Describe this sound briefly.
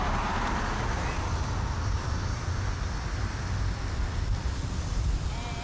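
Street traffic.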